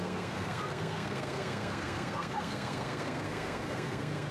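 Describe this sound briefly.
Steady street traffic noise with engines running, under faint background voices.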